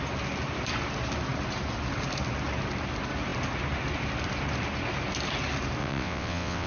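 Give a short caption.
Battered chicken deep-frying in a large wok of hot oil: a steady sizzling hiss over the low, steady rumble of the wok's gas burner, with occasional sharp clicks.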